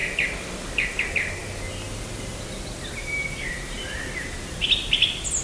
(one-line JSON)
{"title": "Schluchsee, Deutschland - forrest", "date": "2022-05-28 18:27:00", "description": "early evening end of may at the edge of the forest, before sunset; birds, distant saw, distant traffic. sennheiser ambeo headset", "latitude": "47.84", "longitude": "8.15", "altitude": "1137", "timezone": "Europe/Berlin"}